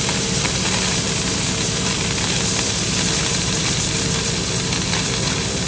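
Pop-up lawn sprinkler heads hissing steadily as compressed air pushes the last water out of the zone as a fine mist, during a sprinkler blowout. A steady low hum runs underneath.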